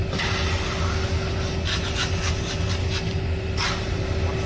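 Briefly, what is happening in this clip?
Concrete mixer truck's diesel engine running steadily, a low rumble with a steady hum, while concrete is discharged down its chute; scattered short clicks and knocks sound over it.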